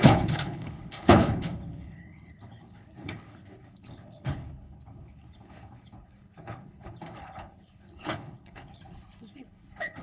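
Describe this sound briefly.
A plastic broom sweeping dust and grit across a pickup truck's steel load bed in repeated short strokes, with goats bleating.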